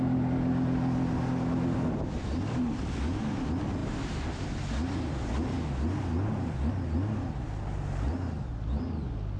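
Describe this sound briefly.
Sea-Doo personal watercraft engine running under way, with wind and water spray rushing past.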